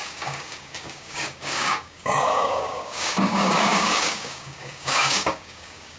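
Drywall knife spreading joint compound over a ceiling patch: a series of scraping strokes, each a second or less, with short pauses between.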